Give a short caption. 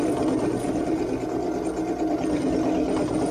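A drill press running an end mill that cuts metal as the cross-slide milling table feeds the workpiece under it: a steady motor hum with a rough, fluttering cutting noise.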